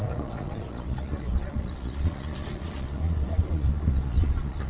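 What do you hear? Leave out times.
Wind buffeting the microphone in an uneven low rumble.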